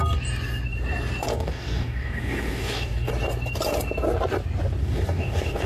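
Scattered light metal clicks and scrapes of pliers working at the rusted sheet metal of a leaf-spring hanger pocket, with a few sharper knocks about a second in, around three and a half seconds in, and near the end.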